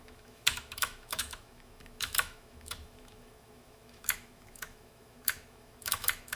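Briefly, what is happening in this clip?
Computer keyboard keys and mouse buttons clicking irregularly: about a dozen sharp clicks, mostly in small clusters.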